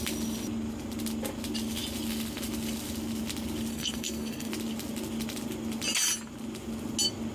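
Steel bar blanks clinking against each other and against metal as they are handled by a forge: a few light clinks, one louder clink about two-thirds of the way in, and two more near the end, over a steady low hum.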